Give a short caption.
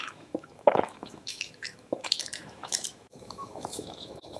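A person chewing and biting mouthfuls of curry-dipped puri.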